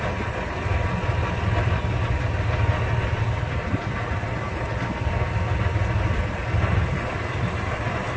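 Car running at low speed, heard from inside the cabin: a steady low engine and road rumble.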